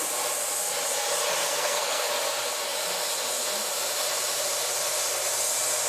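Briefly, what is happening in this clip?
Compressed-air blow gun hissing steadily onto a 0.6 mm slitting saw on a milling machine as it cuts into a wooden gunstock blank, with the machine's steady hum beneath. The air cools the very thin blade, which would otherwise heat up, bend and bind in the wood.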